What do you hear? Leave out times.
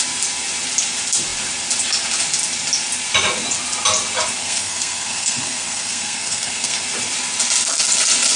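Diced garlic sizzling and crackling in hot olive oil in a small stainless steel saucepan, with a few light knocks of the pan.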